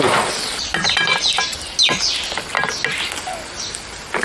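Metal tongs lifting grilled conch shells off a wire grill and setting them on a plate: a string of sharp clacks and clinks of shell against shell and metal, with a quick cluster near the end.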